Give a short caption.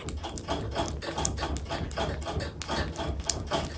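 Minuet kitten eating wet cat food.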